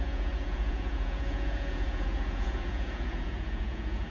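Semi-truck diesel engine idling, a steady low rumble heard from inside the cab.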